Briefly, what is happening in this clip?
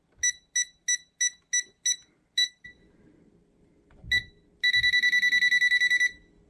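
ASTROAI MUS4KRD multimeter's piezo buzzer beeping.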